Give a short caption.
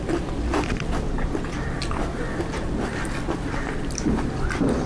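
Close-miked chewing and crunching of a rice and fish meal: scattered wet mouth clicks and crisp bites.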